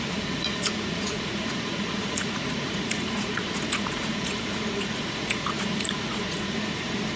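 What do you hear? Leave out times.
Close-up mouth sounds of chewing cooked octopus: soft wet smacks and squishes with small scattered clicks, over a steady hiss.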